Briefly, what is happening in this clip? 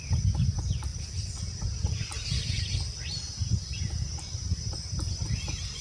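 Forest ambience: a steady high-pitched insect buzz with scattered short bird chirps and calls, over a fluctuating low rumble.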